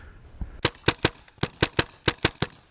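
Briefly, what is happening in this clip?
Tippmann X7 paintball marker firing single shots in quick, irregular strings.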